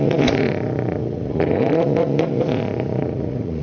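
Subaru WRX STI's turbocharged flat-four revved while the car stands still, heard from behind at the exhaust. The revs drop early on, climb again about one and a half seconds in, then fall back toward idle.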